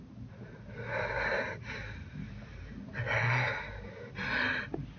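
A young man's heavy, distressed breathing: three loud, gasping breaths about a second apart, the panicked breathing of someone badly frightened.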